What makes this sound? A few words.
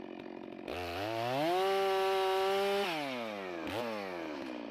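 chainsaw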